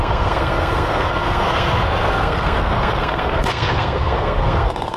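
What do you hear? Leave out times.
Gunfire on a live-fire range.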